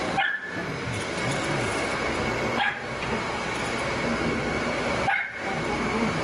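A Shetland sheepdog barks sharply four times, a couple of seconds apart, at a Dyson Ball Animal upright vacuum cleaner. The vacuum runs steadily over the carpet underneath, with a steady high whine.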